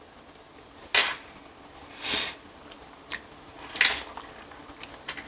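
Hands handling a smartphone: a few short rustles about a second apart, then soft clicks near the end.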